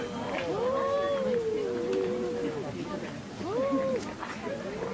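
Two domestic cats yowling at each other in an aggressive standoff, the threat calls that come before a fight. The calls are long, wavering moans: one drawn out for over two seconds, a short one in the middle, and another long one starting near the end.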